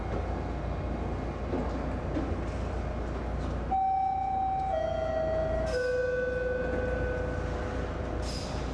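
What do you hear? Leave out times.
Toronto subway train standing at the platform with a steady low hum.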